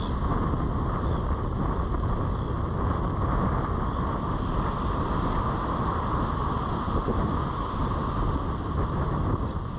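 Steady wind rumbling on the camera microphone over small surf waves breaking and washing up the sand.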